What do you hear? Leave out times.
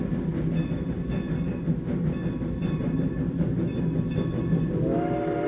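Baldwin 2-8-0 steam locomotive approaching, its running sound growing steadily louder.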